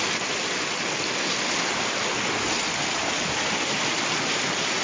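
White water rushing and churning down a rock slide, a steady, loud rush close to the microphone.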